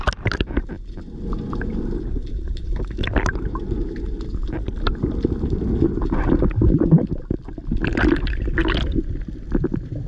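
Water heard from underwater through an action camera's housing: a muffled rushing and gurgling with scattered clicks, and a brighter rush about eight seconds in.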